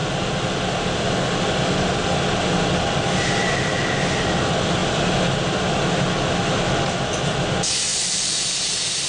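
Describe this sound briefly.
Repeated bursts of hissing compressed air over a steady machine hum.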